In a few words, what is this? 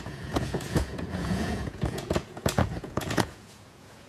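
tool handling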